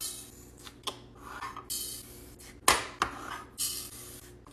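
Sprinkles poured into glass jars in short rattling pours, with sharp clicks and knocks of glass jars and lids being handled. The loudest is a single sharp knock about three seconds in.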